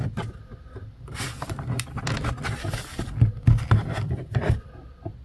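A plastic Batman Hellbat-armor action figure being handled and posed by hand, giving soft scrapes and scattered clicks of plastic parts. There is a louder knock about three and a half seconds in.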